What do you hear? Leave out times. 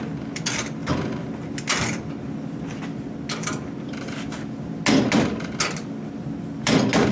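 Wrench on ARP connecting-rod nuts as they are loosened and retorqued.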